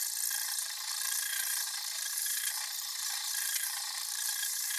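Hand file rasping along the rusty steel lever of a hand press, a steady even scraping.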